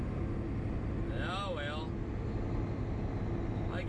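Steady drone of a Volvo 780 semi-truck's Cummins ISX diesel and its tyres, heard inside the cab while cruising at highway speed.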